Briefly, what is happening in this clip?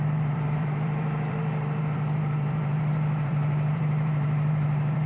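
Heavy truck's diesel engine running steadily, heard from inside the cab.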